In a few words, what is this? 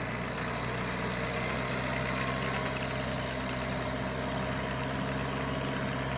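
tractor engine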